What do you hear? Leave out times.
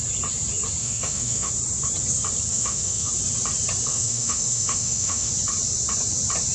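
Steady high-pitched insect chorus.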